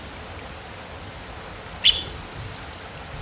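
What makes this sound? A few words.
bird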